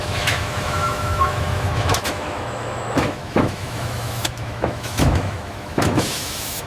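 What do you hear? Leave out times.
Automated warehouse machinery running: a steady low hum under frequent short clanks and air hisses.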